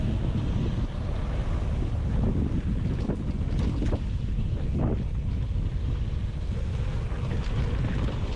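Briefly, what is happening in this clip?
Wind buffeting an action camera's microphone during a mountain-bike ride, a steady loud rumble.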